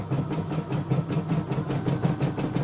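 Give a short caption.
CNY E960 computerised embroidery machine stitching a design, its needle bar running a rapid, even rhythm of strokes over the steady hum of its motor and hoop drive.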